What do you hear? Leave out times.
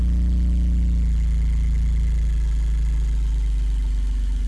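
Ashok Leyland Dost's CNG engine running with a heavy low drone.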